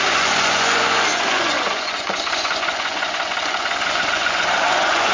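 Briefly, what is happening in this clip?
New Holland tractor's diesel engine running steadily while pulling a tine cultivator through the soil.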